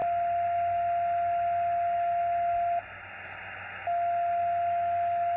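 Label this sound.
radio receiver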